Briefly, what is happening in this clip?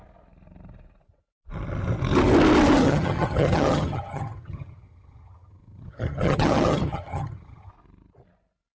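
The MGM logo's lion, Leo, roaring.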